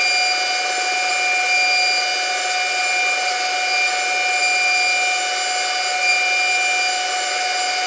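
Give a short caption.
CNC router's electric spindle running at high speed with a steady whine of several fixed tones over a hiss as the bit carves into wood.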